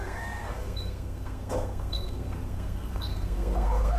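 Permobil M3 power wheelchair's elevating leg-rest actuator motor: a short whine that rises and falls at the start, then near the end a whine that climbs in pitch and holds steady as the leg rests move. A few small clicks from the switch-box buttons come in between.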